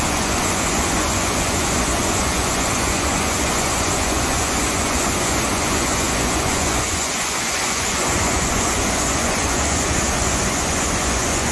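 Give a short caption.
Taughannock Falls and its creek in flood after heavy rain, the water rushing and crashing loudly and steadily.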